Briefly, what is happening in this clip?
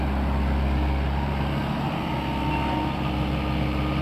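SANY SY75C excavator's diesel engine running steadily under working load, with whining tones that come and go as the machine slews and moves.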